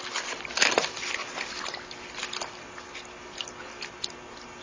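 Wet paper amulets crinkling and squelching as a hand presses them into a metal bowl of water. A louder crackle comes about a second in, then scattered clicks that thin out after about three seconds.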